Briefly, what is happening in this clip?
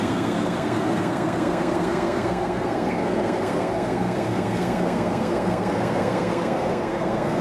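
MTR Kwun Tong Line electric train departing an underground station, its traction motors whining in several tones that rise steadily in pitch as it gathers speed, over the continuous rumble of its wheels on the rails.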